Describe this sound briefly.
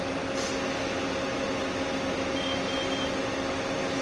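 Akira-Seiki Performa V4C CNC vertical machining center running with a steady hum and a constant tone.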